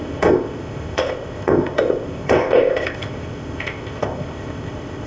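Hand tool clicking and tapping on the metal terminals of a front-load washing machine's heating element: about ten short, sharp clicks at uneven intervals, some with a brief metallic ring.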